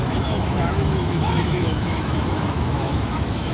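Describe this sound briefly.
Busy city-street ambience: many passers-by talking close around over steady traffic noise.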